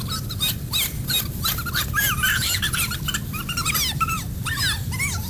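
A dog barking rapidly, many short barks in quick succession, over a steady low rumble.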